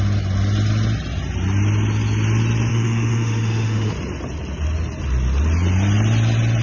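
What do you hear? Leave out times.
Heavy bulldozer diesel engine working under load.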